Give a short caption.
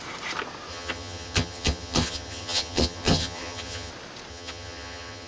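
Plastic cups being handled and set down on a paper-covered bench.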